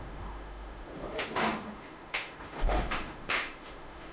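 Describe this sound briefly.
Household knocks and clicks.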